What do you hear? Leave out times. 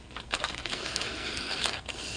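Parchment paper crinkling faintly and irregularly as its edges are folded and crimped by hand, sealing a fish en papillote packet shut.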